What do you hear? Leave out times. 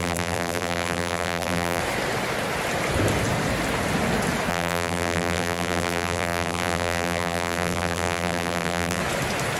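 Steady rain falling: a dense, even hiss of drops that keeps up without a break.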